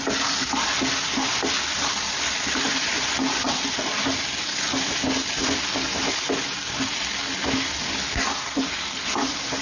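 A steel spoon stirring a thick tomato-onion masala with sliced potato in a frying pan, over a steady sizzle of frying. The spoon scrapes and taps on the pan about once or twice a second, with louder knocks right at the start and twice near the end.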